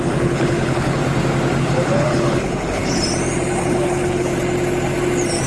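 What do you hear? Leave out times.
Engine driving a hydraulic log splitter, running steadily.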